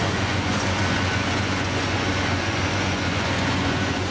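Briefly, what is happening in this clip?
Hitachi Zaxis 470LCH long-front demolition excavator's diesel engine running steadily under load, with crunching and scraping of concrete as its grapple breaks away a building facade. Thin high squeals come and go over the engine hum.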